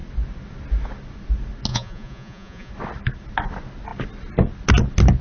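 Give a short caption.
Computer mouse and keyboard clicks.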